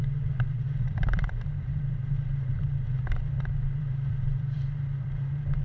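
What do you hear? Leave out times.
A car driving on a wet road, heard from inside the cabin: a steady low drone of engine and tyres, with scattered faint ticks.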